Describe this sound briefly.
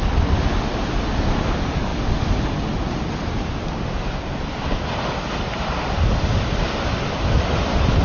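Mediterranean surf breaking and washing over a rocky shore in a heavy swell.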